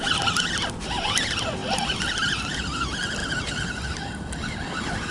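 Shimano Sahara 2500 spinning reel being cranked to reel in a hooked striped bass: a steady, wavering gear whir with small clicks from the handle and spool.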